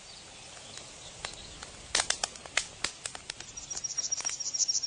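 Outdoor nature ambience: scattered sharp clicks and taps, and a high, rapid trill lasting about two seconds near the end.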